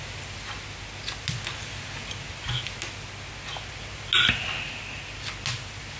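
Small fly-tying scissors snipping at a streamer's wool head, a scatter of short, quiet cuts and clicks. About four seconds in comes one sharper, louder metallic click that rings briefly.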